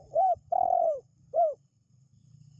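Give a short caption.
Spotted dove cooing.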